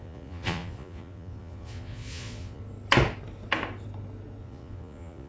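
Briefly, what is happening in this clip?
A perforated baking tray knocked and set down on a wooden worktop: a few sharp clanks.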